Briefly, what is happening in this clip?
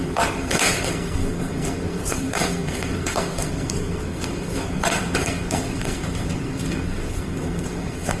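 Tarot cards being handled and shuffled.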